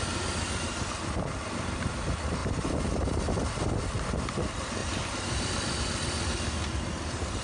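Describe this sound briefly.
BMW M52TU B25 2.5-litre inline-six petrol engine idling steadily.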